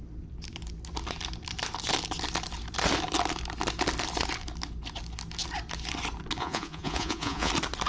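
The foil wrapper of a 2020 Panini Absolute Football fat pack crinkling and tearing as it is ripped open by hand, a dense run of crackles with the loudest rip about two and a half seconds in.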